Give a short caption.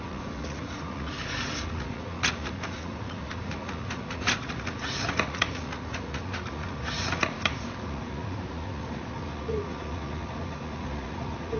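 Coloured pencil scratching back and forth on notebook paper as it shades in a drawing.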